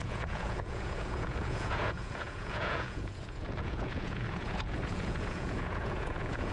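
Loud, steady wind rumble buffeting a bike-mounted camera microphone while riding, over the hiss and crunch of fat tyres rolling on a gravel path. The noise swells briefly about two to three seconds in.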